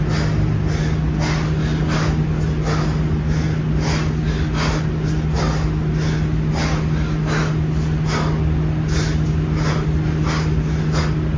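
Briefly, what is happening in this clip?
Hard, rhythmic breathing of a man mid-way through a long set of kettlebell snatches.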